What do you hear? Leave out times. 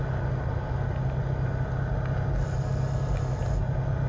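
Car engine and road rumble heard from inside the cabin in slow traffic: a steady low hum.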